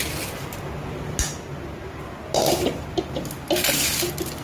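Metal spoon scraping and knocking soft cooked semolina-and-milk dough off onto a metal plate: a sharp clink about one and a half seconds in, then clattering scrapes near the middle and again toward the end.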